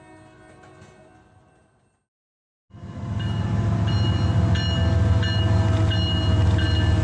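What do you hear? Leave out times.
Freight cars rolling past on the rails: covered hoppers and tank cars clattering by with steady high-pitched wheel squeal.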